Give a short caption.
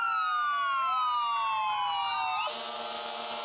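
A low vehicle engine rumble.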